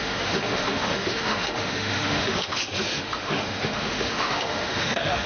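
LED bulb automatic assembly machine running: a steady hum and hiss with frequent small mechanical clicks.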